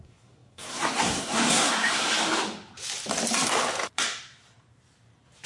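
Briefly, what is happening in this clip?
Large corrugated cardboard packaging being handled and dragged.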